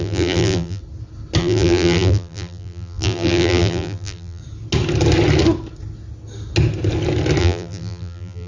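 Wooden gear train and ratchet pawls of an Ugears mini buggy clicking in a fast, even rattle as the model is rolled backward over a cutting mat to wind its rubber-band motor. It comes in about six strokes of a second or so each, with short pauses between.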